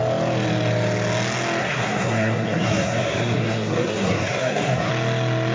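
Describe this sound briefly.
Engine of a lifted mud truck on huge tires revving hard as it plows through deep mud.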